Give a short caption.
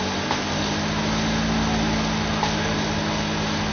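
A steady low mechanical hum with a faint rumble.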